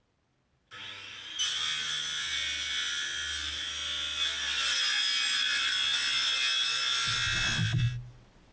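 Cordless power saw cutting through a long wooden board, running steadily for about seven seconds and stopping with a knock, followed by a few light knocks near the end.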